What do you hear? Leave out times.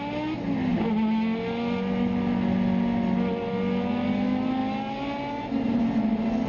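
Race-car engines at speed, chiefly a 1981 Audi Urquattro's turbocharged 2.2-litre five-cylinder.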